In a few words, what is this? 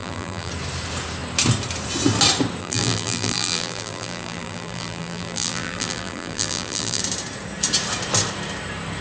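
dishes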